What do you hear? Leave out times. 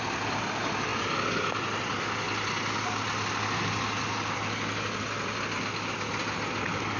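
Iveco Trakker heavy truck's diesel engine running as the truck creeps forward through mud, a steady low hum.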